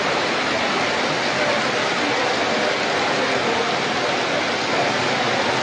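A long O-gauge model train rolling past on three-rail track: a steady rushing noise of wheels and motors.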